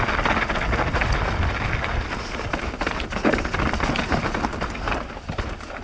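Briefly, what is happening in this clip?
Mountain bike riding down a dusty dirt trail: a steady rush of tyre noise over loose ground with scattered clicks and rattles, and wind buffeting the microphone.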